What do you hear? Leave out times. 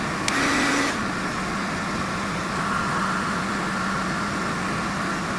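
Handheld hair dryer blowing steadily with a low motor hum, drying water-soaked drone parts.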